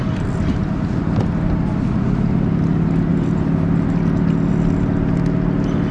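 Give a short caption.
Steady low engine drone that swells and eases slightly without stopping, with a few faint clicks.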